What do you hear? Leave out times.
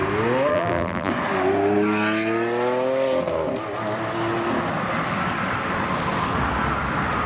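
A string of supercars, among them a Lamborghini Aventador, a C7 Corvette Z06 and a Ferrari 458, accelerating hard past one after another. Each engine note climbs in pitch, drops at a quick upshift and climbs again.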